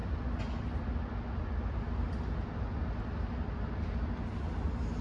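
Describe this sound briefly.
Steady low rumble of a passenger train rolling past across the station tracks.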